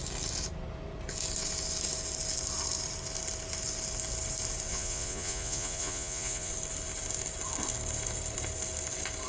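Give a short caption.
Stick (MMA) welding arc from an inverter welder set to 200 amps with a 2.5 mm electrode: a few short crackles as the rod is struck.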